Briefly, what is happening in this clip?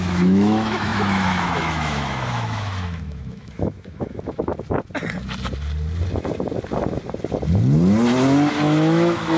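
BMW E36's M50B25 2.5-litre straight-six revving up and down again and again while the rear tyres squeal and skid through long drifts.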